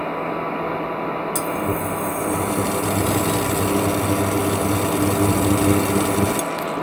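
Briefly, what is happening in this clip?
Ailipu ALP-12 induction hob running under a stainless kettle of water near the boil: a steady fan hiss with a faint high tone.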